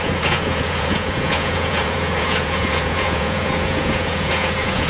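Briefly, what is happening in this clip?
Compact tractor engine running at a steady speed, driving an Imants Root Pruner through its PTO shaft as the rotor works through the turf. A few brief sharp clicks stand out over the steady drone.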